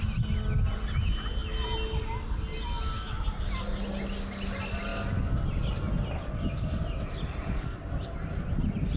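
Distant electric RC plane, its brushless motor and 12x10 propeller giving a faint steady drone overhead that fades out about halfway, under a low rumble of wind on the microphone. A small bird chirps repeatedly in the second half.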